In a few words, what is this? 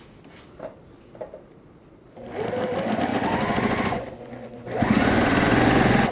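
sewing machine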